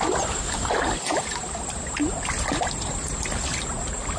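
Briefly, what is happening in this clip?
Shallow stream trickling and lapping steadily, under a continuous high-pitched buzz.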